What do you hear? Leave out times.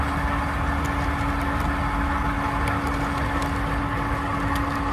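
Model 44 class diesel locomotives running with their train along the layout track, a steady mechanical hum.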